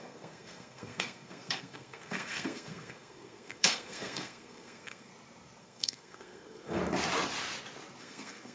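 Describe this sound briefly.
Ragdoll kittens playing in and around a fabric pop-up play tunnel: scattered light rustles, scratches and soft taps from their paws and the tunnel fabric.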